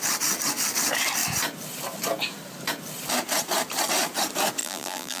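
Hand saw cutting through the stem of a small spruce in quick, even back-and-forth strokes, pausing for about a second and a half midway before starting again.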